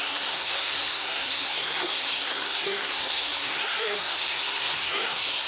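Handheld electric grinding tool running steadily against the trike's steel frame, stripping the old paint down to bare metal: a continuous hiss over a low hum that wavers in pitch.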